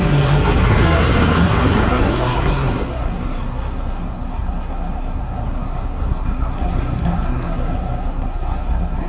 Poznan, Gorczyn, Glogowska Street, on the bus - bus ride towards Gorczyn bus depot
a short ride on an articulated bus, which cracks, rattles, squeal, grinds while it's moving and turning. conversations of passengers.
Poznan, Poland, 17 July 2013